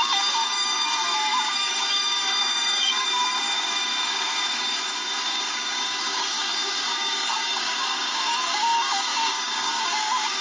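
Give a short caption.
CNC router milling a folding-knife handle scale: a steady high whine.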